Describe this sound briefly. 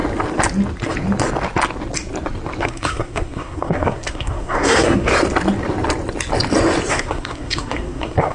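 Close-miked biting and chewing of pan-fried dumplings in chili oil, with a steady run of small clicks and wet mouth sounds.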